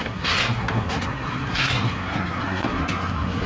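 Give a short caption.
Plastic bag of potting soil rustling and crinkling in several short irregular bursts as it is handled and soil is tipped out, over a steady low hum.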